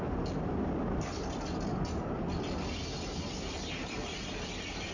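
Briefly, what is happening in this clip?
Steady running noise of a diesel railcar moving slowly along yard tracks, heard from inside its driver's cab.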